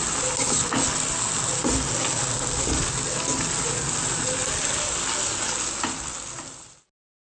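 Green beans, chicken and tomatoes sizzling in a coated frying pan while a wooden spatula stirs them, with a few sharp knocks of the spatula against the pan. The sizzling fades and stops shortly before the end.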